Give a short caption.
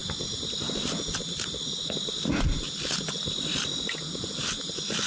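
Steady high chirring of a night insect chorus from the oil palm plantation.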